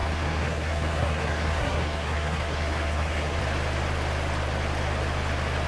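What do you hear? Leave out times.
Hoh River flowing past the bank as a steady, even rush of water.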